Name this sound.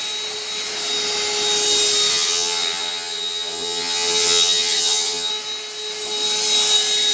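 vacuum cleaner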